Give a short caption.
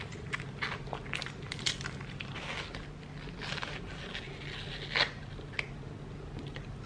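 A knife cutting through a watermelon on a wooden board.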